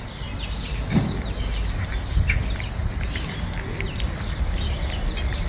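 A cat eating chunks of wet cat food, with many small quick clicks of chewing and licking, over a low steady rumble.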